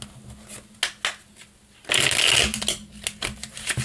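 A deck of tarot cards being shuffled by hand: two light taps about a second in, then a quick, dense flutter of card edges a little after two seconds, followed by softer card rustling and clicks.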